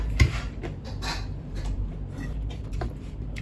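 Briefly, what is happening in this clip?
Mukbang eating noises: hands squishing and mixing rice on steel plates, and chewing.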